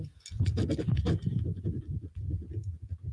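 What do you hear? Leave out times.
Scratchy handling noise.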